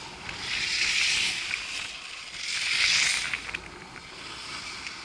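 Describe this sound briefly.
Wind on the microphone of a camera riding a chairlift.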